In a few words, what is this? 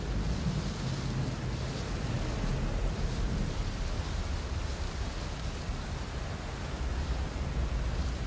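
thunderstorm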